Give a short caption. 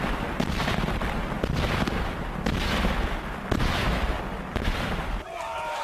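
Explosive blasts from hay bales being blown apart.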